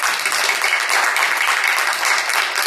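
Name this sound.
applause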